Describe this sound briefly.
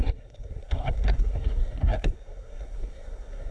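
Muffled underwater sound of a camera in a waterproof housing held under the surface, with a few sharp knocks.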